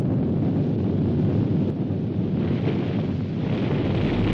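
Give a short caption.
Continuous heavy rumble of explosions, a dense low noise like a bombardment that holds steady without distinct separate blasts.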